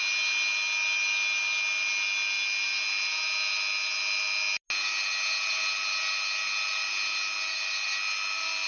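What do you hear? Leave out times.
Rotary tool mounted as the spindle of a mostly printed CNC router, running at high speed with a steady whine as its bit mills green foam board.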